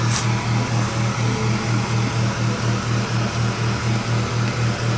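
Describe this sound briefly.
Steady low electric hum of a motor running in the room, gently pulsing.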